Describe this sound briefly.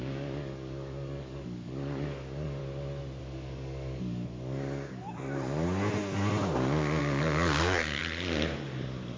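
Yamaha WR250R single-cylinder four-stroke dirt bike approaching and revving, growing louder.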